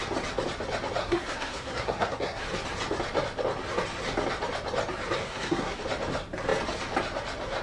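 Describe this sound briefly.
Chiffon cake batter being mixed by hand in a bowl.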